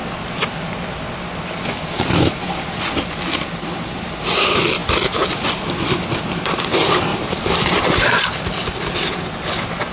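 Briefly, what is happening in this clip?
A hedgehog rooting through a towel in a cardboard box while feeding on worms: scattered scrapes, rustles and crunching.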